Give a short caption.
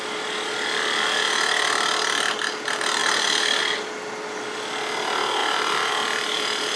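A wood lathe runs with a steady hum while a gouge takes repeated cuts across the face of the spinning wooden blank. There are about seven cutting passes, each a loud scraping hiss with a ringing tone, with short pauses between them; the last two passes are softer and longer.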